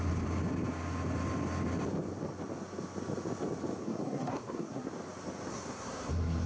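Vehicle running with a steady low hum. The hum weakens about two seconds in, leaving an uneven rumble, and comes back strongly near the end.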